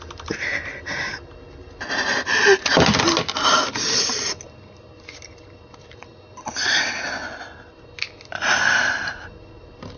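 A person's breathing: several breathy gasps and sighs, each under a second or so, with a sharp knock about two and a half seconds in.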